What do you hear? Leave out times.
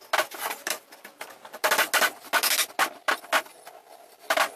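Table saw running.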